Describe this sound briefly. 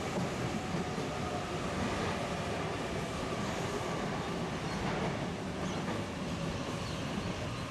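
Sydney Trains Waratah double-deck electric train running past the platform.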